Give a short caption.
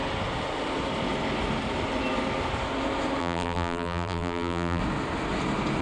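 Diesel engine of a John Deere wheel loader running under load as it carries a combine head to a flatbed trailer.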